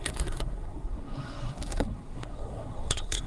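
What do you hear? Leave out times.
A hooked largemouth bass being reeled in and swung aboard a bass boat.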